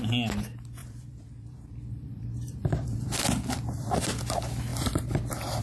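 Packing tape and cardboard of a shipping box being worked open by hand and with scissors: scattered sharp clicks and crackles, a quieter pause in the middle, then a quicker run of clicks as the tape seam is attacked.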